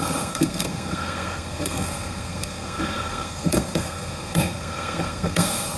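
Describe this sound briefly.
A steel hook pick working the pins inside a tensioned brass lock cylinder.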